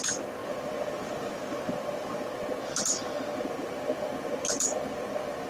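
Computer mouse clicking: three short pairs of quick clicks, about a third of a second in, at about three seconds and near five seconds, over a faint steady hum.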